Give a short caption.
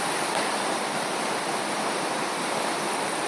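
Steady rushing of the flood-swollen Passaic River, fast brown floodwater pouring past trees along the bank.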